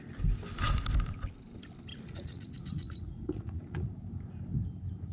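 Soft handling knocks and thumps as a caught largemouth bass is held and handled over a boat deck, with a short run of rapid ticking about halfway through.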